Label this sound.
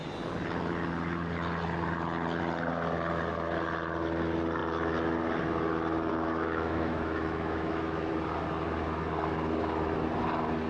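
airplane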